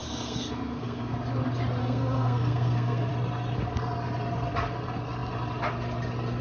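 A steady low mechanical hum, with a brief hiss at the start and a few light knocks in the second half.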